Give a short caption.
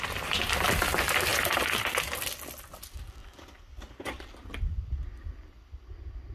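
Footsteps and scrambling over loose rock rubble, with stones crunching and clicking underfoot.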